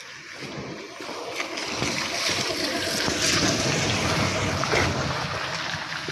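A vehicle driving through water on a flooded road: tyre hiss and splashing build up, are loudest midway and then fade as it passes.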